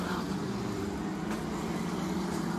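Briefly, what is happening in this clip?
A pack of winged speedway race cars lapping a dirt oval, many engines running hard at once. Their notes rise and fall as the cars accelerate and pass.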